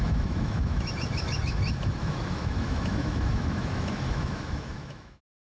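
Outdoor ambience with a loud, uneven low rumble and a bird chirping a quick series of short rising notes about half a second in. It fades out to silence near the end.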